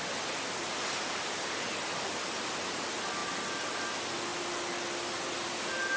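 Steady, even background hiss, with faint thin tones coming and going in the second half.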